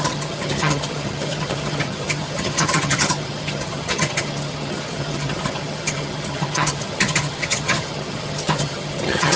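Typing on a compact Bluetooth computer keyboard: faint key clicks coming in irregular bursts with short pauses between them.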